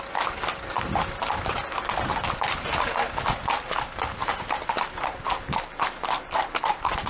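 Horses' hooves clip-clopping: a quick, uneven run of hoofbeats from horses in a riding group, heard close up from the saddle.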